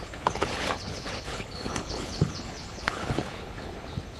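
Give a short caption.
Spring woodland ambience: birds singing.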